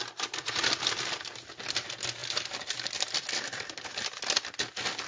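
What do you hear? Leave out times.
Plastic and foil packaging crinkling in irregular crackles as an MRE entrée pouch is pushed into its flameless ration heater bag.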